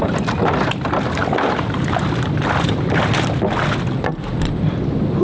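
Footsteps knocking on a wooden plank boardwalk, a few irregular knocks a second, over a steady rush of wind on the microphone.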